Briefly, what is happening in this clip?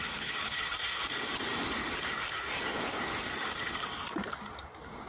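A fishing reel being wound in.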